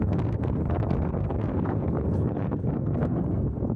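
Strong wind buffeting the phone's microphone: a loud, steady low rumble with irregular crackling gusts.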